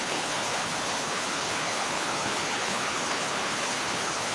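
Floodwater from a heavy downpour rushing and splashing across a floor, a loud, steady rush without a break.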